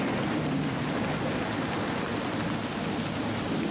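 Recorded rain-and-thunder soundscape played by a desktop rain screensaver program: steady heavy rain with a low rumble of thunder underneath.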